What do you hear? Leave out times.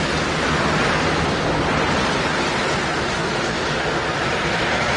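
Road traffic.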